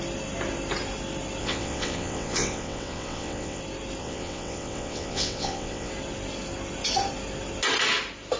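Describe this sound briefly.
Steel utensils clinking against a stainless steel mixer-grinder jar and a steel plate as spices and curry leaves are put in. Scattered sharp clinks.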